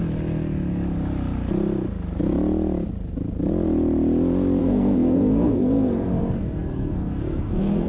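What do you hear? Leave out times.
A GPX FSC 450R four-stroke dirt bike engine being ridden hard around a motocross track. Its pitch climbs and falls again and again as the throttle is opened and shut.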